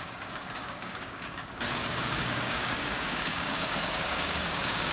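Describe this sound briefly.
Model train running on its track: the electric motor of the SW-type switcher, which has no sound unit, hums while the wheels roll over the rails.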